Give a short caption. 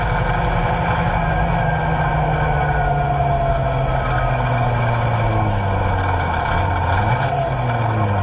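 Diamond T 980 truck's Hercules six-cylinder diesel engine running under way.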